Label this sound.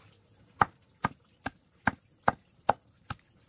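chicken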